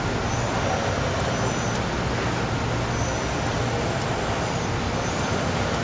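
CNC machining centre power-tapping holes in steel with a spiral-flute HSS-E tap under coolant: a steady rushing machine noise with a low hum, and a faint high whine that rises, holds and drops away several times.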